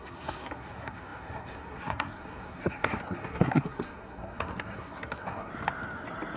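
Goat hooves tapping and shifting on upturned plastic tubs: scattered light knocks, one sharper knock about three and a half seconds in, over a steady outdoor background.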